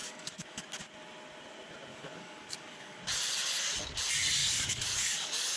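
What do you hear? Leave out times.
Angle grinder grinding steel: a loud hissing grind in long runs, broken by short pauses.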